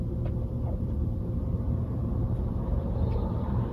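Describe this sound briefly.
Steady low hum of a car's idling engine, heard from inside the parked car's cabin, with a few faint ticks.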